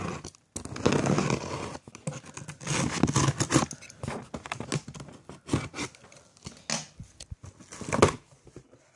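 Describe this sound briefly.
USPS Express Mail cardboard shipping box being torn open and handled.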